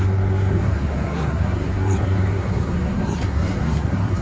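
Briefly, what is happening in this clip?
A steady low hum throughout, with short, high chirps of small birds scattered over it.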